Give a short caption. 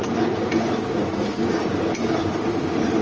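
A metal spatula stirring and scraping spiced onion masala in a metal kadai, over a steady sizzle of the masala frying in oil, with a few sharper scrapes against the pan.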